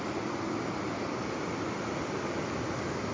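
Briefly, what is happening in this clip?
Muddy floodwater rushing across a paved road in a steady, even rush.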